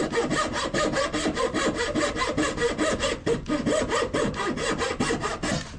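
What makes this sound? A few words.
saw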